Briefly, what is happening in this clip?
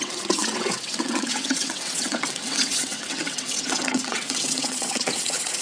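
Kitchen tap running into a sink, with now and then a sharp clink or knock of dishes and pans.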